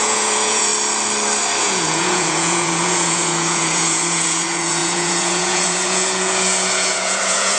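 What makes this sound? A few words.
diesel truck engine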